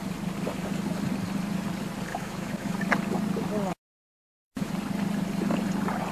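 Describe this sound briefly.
Water lapping against the hull of a small inflatable boat at sea.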